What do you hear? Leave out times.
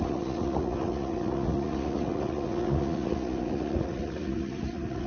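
A 60 hp outboard motor running at a steady cruising speed while it tows a banana boat, a constant drone over the rush of the wake. Wind buffets the microphone.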